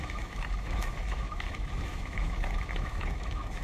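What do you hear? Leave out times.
Wind buffeting the microphone of a moving camera, over the steady rolling noise of tyres on a gravel road, with scattered small clicks of stones.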